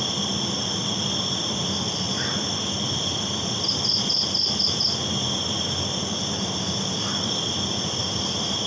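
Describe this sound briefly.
Insect chorus of crickets: a steady high-pitched trilling drone.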